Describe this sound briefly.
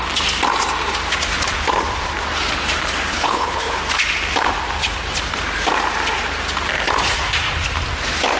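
Tennis balls struck by rackets in a long baseline rally.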